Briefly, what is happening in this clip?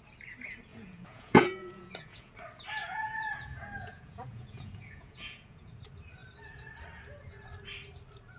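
Chickens clucking and a rooster crowing in the background.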